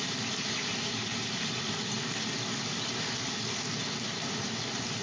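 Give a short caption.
Chow mein noodles frying in a stainless steel pan over a gas burner: a steady sizzle.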